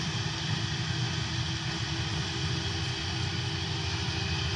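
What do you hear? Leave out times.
Kubota DC-35 mini combine harvester's diesel engine and threshing machinery running steadily under load while it harvests rice.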